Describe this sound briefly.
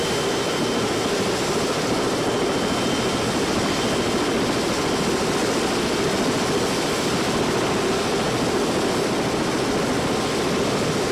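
Kawasaki BK117 B-2 helicopter running steadily on the ground with its main and tail rotors turning: the even sound of its twin turboshaft engines and spinning rotor blades.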